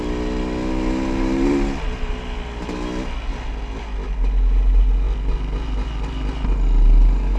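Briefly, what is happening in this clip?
Honda CR500 two-stroke single-cylinder dirt bike engine revving up through the gears and dropping back again and again while riding.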